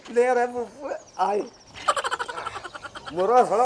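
A person's voice making loud, wordless, wavering cries, with a fast rattling stretch about two seconds in.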